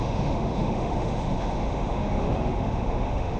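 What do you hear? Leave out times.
Steady rushing wind noise on the microphone mixed with street traffic on a wet road.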